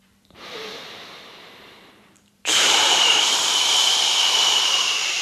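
A man breathing slowly during a held exercise. A soft inhale through the nose starts about half a second in and fades. About two and a half seconds in, a sudden long hissing exhale through the mouth begins.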